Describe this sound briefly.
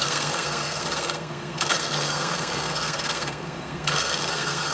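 Turncrafter mini wood lathe running steadily while a hand-held turning tool cuts a spinning wooden handle blank.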